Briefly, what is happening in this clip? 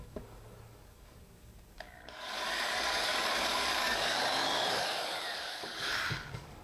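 Corded electric drill boring through a fiberglass rocket body tube: a few light handling clicks.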